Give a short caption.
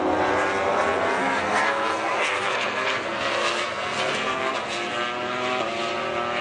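Yamaha YZR-M1 MotoGP race bikes' crossplane inline-four engines revving up and down at close range, their pitch rising and falling with the throttle.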